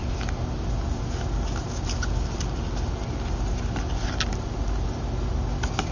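Stiff die-cut cardstock cards handled by hand, fanned and slid against each other: scattered light clicks and rustles, the sharpest about four seconds in, over a low steady hum.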